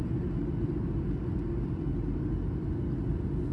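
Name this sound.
vehicle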